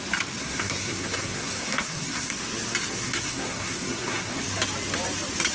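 Chorizo and sausages frying in fat on a taco stand's tray: a steady sizzle with scattered sharp crackles.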